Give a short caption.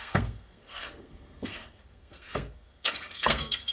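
Scattered clinks and knocks of a cow's metal neck chain and rustling as she is scratched under the neck.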